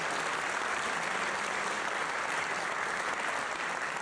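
A theatre audience applauding, a steady, even clapping.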